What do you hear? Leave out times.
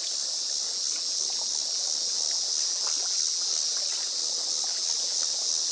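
Steady high-pitched chorus of insects singing, with a few faint splashes and knocks from a leaf rake pulling algae through shallow pond water.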